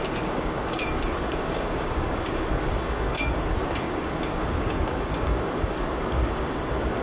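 Irregular sharp, high-pitched ticks, a few a second, over a steady background hiss.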